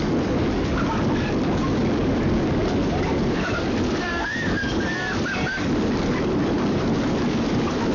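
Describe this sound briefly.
Heavy hail pounding into an outdoor swimming pool and the ground around it: a loud, dense, unbroken din.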